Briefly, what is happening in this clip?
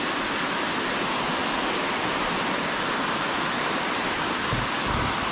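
Rushing water of river rapids, growing steadily louder as it is approached, under a steady high insect drone.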